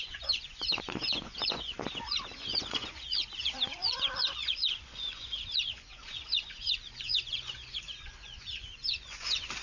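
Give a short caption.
Native chicks peeping nonstop, a dense chorus of short, high, falling cheeps, with a hen clucking among them.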